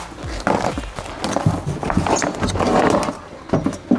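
Scattered light clicks, taps and rustling from gloved hands working inside an open truck door, laying butyl sound-deadening mat against the door's inner sheet metal.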